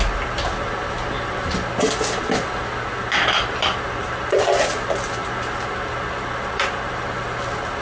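Kitchen handling sounds: a handful of light clicks and knocks of dishes and utensils, clustered in the middle and one more near the end, over a faint steady hum.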